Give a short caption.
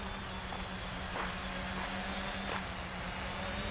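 Small quadcopter's electric motors and propellers buzzing steadily.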